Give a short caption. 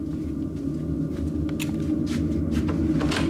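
Hotel room door being opened: a few sharp clicks and knocks from the handle and latch, over a steady low hum that grows gradually louder.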